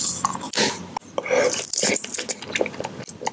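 Close-miked wet mouth sounds from eating: a few loud hissing, slurp-like bursts in the first half, then small lip and tongue clicks.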